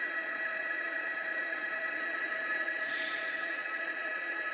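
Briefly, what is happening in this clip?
Steady helicopter cabin noise: a turbine whine of several fixed tones over a constant hiss.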